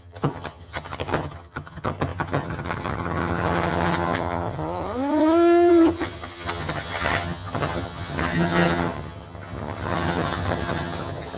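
Big fir tree being felled: wood fibres cracking and snapping at the hinge, then a long creaking groan rising in pitch as the trunk tips over, and about three seconds later a heavy crash as the tree hits the slope, with more crashing after.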